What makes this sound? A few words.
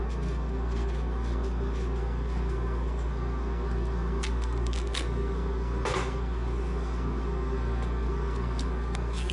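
knife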